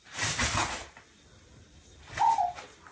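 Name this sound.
kitten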